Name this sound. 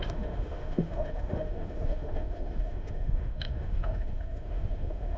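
water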